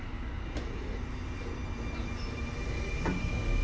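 Sotetsu 9000 series electric commuter train heard from inside the car, getting under way: a low running rumble that grows louder toward the end, with a steady high whine coming in about halfway and a single knock about three seconds in.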